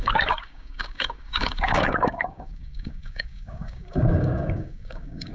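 A spearfisher breathing hard through a snorkel, with water gurgling and splashing in the tube: noisy rasping breaths in the first half, then a gurgling breath about two-thirds through that carries on more steadily to the end.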